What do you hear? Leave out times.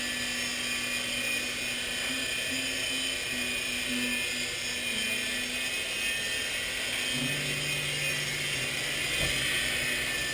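Blade mCX coaxial micro helicopter's small electric motors and rotors running in a hover: a steady whine whose pitch steps slightly up and down.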